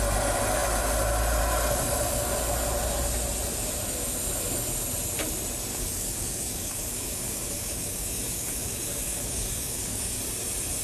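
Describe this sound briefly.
Airbrush hissing steadily as it sprays paint.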